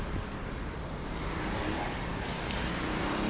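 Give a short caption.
Road traffic and wind rushing on the microphone of a moving bicycle: a steady noise of passing cars.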